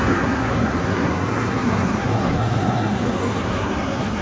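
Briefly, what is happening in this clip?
WTQX3000 glass washing machine running on test, a steady machine noise with no distinct rhythm.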